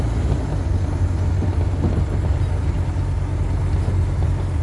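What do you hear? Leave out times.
Scania Omnicity single-deck bus on the move, heard from inside the saloon.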